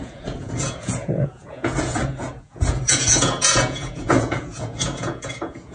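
Small metal parts clinking and rattling as a replacement gas-cooktop igniter is handled and pressed onto its burner base in the sheet-metal cooktop pan, with a louder clatter about two and a half seconds in.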